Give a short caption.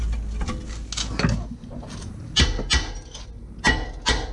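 A heavy hammer striking a stuck rear brake disc on a 1998 Toyota Prado, hammering it loose from the hub.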